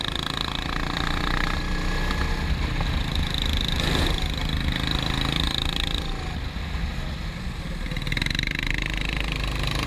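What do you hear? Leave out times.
Racing kart engine heard from onboard, running hard lap after lap.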